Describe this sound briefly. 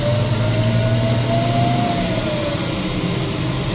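Heavy mining machines running: the diesel engines of a Volvo EC950E excavator and an XCMG XDE150 haul truck hum steadily while the excavator loads the truck and the truck pulls away.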